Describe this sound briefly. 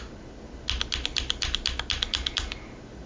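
Zeal Tealios V2 linear mechanical keyboard switches being typed on fast, in about ten short bursts of clacking keystrokes with brief pauses between.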